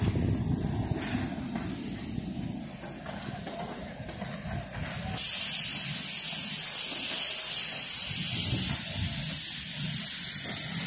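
Steam locomotive letting off steam: a loud, steady hiss that starts suddenly about halfway through, over a low rumble in the first half.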